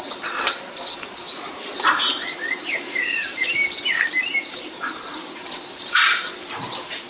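Birds chirping faintly in a cluster of short calls about three to four and a half seconds in, over quiet outdoor background noise. Brief scuffing noises twice, the louder one about six seconds in.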